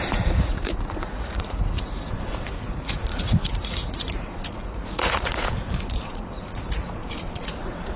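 Light metallic jingling and clicking, irregular and repeated, with one sharp click about half a second in, over a low rumbling background.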